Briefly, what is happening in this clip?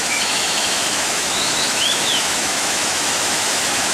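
Small birds chirping in short separate calls over a quiet background.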